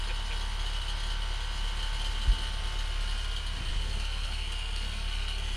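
Air-conditioner condensing unit running during a pump-down, its compressor drawing the refrigerant into the unit while the service valve is being closed: a steady low hum with a high steady whine above it. A single sharp knock about two and a half seconds in.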